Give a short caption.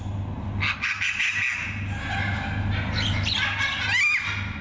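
Amazon parrot calling.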